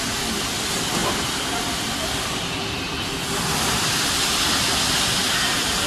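Steady factory-floor noise of an automated car-body welding line: a constant hiss like escaping compressed air over a faint machinery hum. The hiss dips briefly about two seconds in and then comes back a little louder.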